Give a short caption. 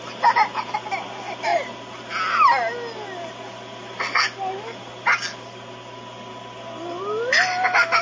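Young children squealing and laughing as they play, in a string of high, sliding shrieks and short yelps with brief pauses between them, over a steady low hum.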